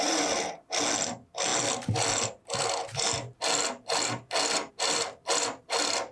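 Power drill boring through the school bus's sheet-metal roof in short pulses, about two a second, the trigger eased on and off so the bit goes through gently.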